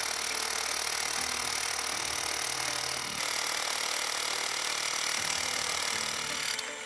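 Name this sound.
hammer drill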